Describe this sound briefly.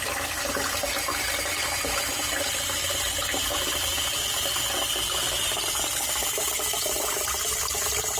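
A toilet cistern refilling: water pours from a brass Part 2 float valve's spout and splashes into the water in the tank.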